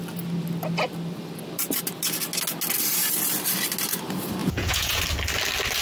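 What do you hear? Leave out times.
Irregular light metal clicks and clinks as the clipped cage of an old differential carrier bearing is pulled off and its loose steel rollers drop out onto the workbench.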